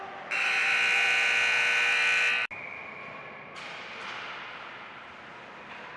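Hockey rink buzzer sounding loud and harsh for about two seconds, then cutting off abruptly.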